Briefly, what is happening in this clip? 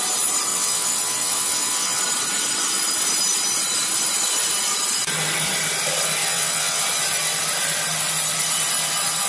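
Band sawmill cutting lengthwise through a large hardwood timber: a steady sawing hiss with the saw's motor humming underneath.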